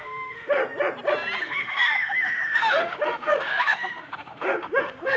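Gamecocks crowing and clucking, several calls overlapping, with one long drawn-out crow through the middle.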